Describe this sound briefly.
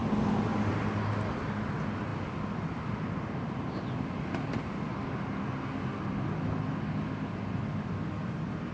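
A heavy engine running steadily amid outdoor vehicle noise, with a faint whine that drifts a little in pitch.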